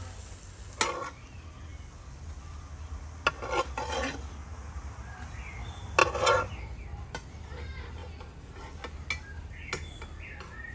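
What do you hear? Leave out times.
Pancakes frying in a pan with a faint sizzle.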